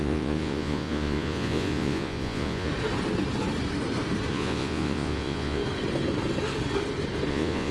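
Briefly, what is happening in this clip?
Freight cars of a mixed manifest train rolling past at close range: a steady, continuous rolling noise from the steel wheels on the rails, with irregular clacks as the wheels cross rail joints.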